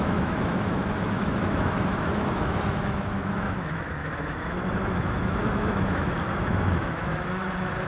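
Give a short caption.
Multirotor drone's motors and propellers humming steadily, heard from the camera it carries.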